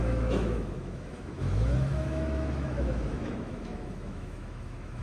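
Wheel loader's diesel engine running and revving up about one and a half seconds in, with a higher whine that rises and falls over the engine drone.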